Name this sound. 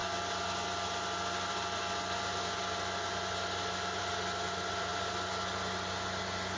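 cooling fan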